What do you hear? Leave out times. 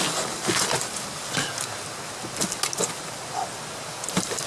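Handling noises on a small boat as a large carp is lifted and set down.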